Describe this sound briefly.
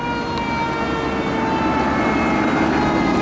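Fire engine siren wailing with a slowly falling pitch, growing steadily louder as the apparatus approaches.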